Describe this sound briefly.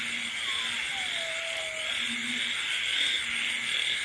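A night chorus of frogs and insects in the rain.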